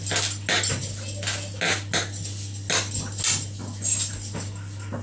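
Hands and a round pastry cutter working scone dough on a floured kitchen worktop: sharp, irregular taps, about six in the first four seconds, the loudest about three and a half seconds in.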